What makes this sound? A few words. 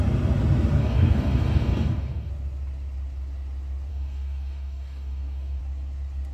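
blower fan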